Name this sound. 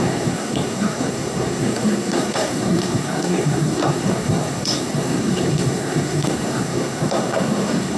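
band loom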